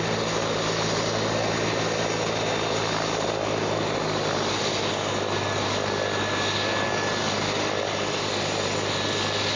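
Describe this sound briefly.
Rescue helicopter landing.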